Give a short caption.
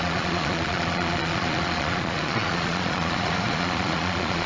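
Scania truck's diesel engine running steadily at raised revs, driving the hydraulics as the tipped body is lowered back onto the chassis.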